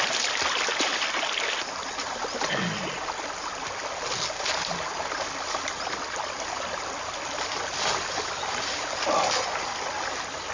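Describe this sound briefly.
Water splashing as a person swims and thrashes about in a shallow rocky pool.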